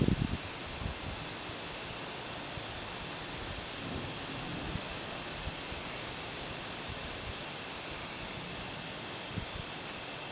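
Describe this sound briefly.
Gusty wind buffeting the microphone over a steady hiss and a constant high-pitched whine.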